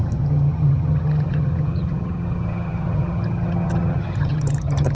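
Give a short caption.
Car engine, newly fitted with new camshafts, pulling through the gears as heard from inside the cabin. Its pitch bends up and down.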